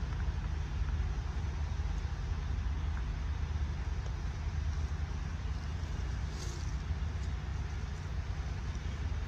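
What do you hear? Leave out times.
Steady low background rumble outdoors.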